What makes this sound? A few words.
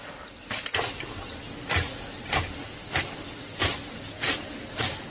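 clicking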